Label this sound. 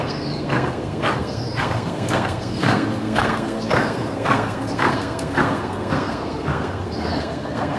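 horse hooves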